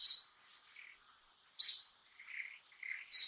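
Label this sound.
bird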